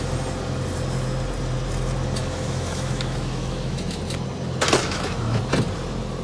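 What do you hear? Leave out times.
Steady low hum of a running vehicle engine.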